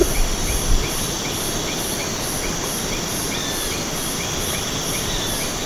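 Insect chorus: a high pulsing trill about three times a second over a steady high buzz, with softer chirps keeping the same rhythm.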